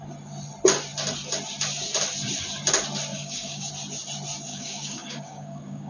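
Handheld whiteboard eraser rubbed in quick back-and-forth strokes across a whiteboard, wiping off marker writing; it starts about half a second in and fades out near the end, followed by a light click.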